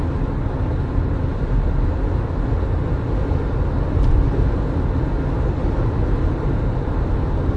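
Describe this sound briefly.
Car driving along a road: steady rumble of tyre and road noise with a low engine hum, and two light bumps along the way.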